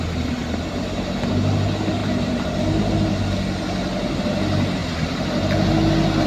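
Loaded light diesel truck's engine at a distance, pulling slowly along a rough dirt track, its pitch stepping up and down with the throttle and growing a little louder as it approaches.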